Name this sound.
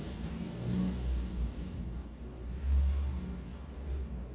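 vehicle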